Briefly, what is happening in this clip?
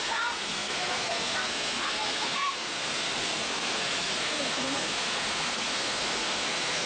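Steady, loud rush of river water pouring over a concrete weir and churning in the white water below it.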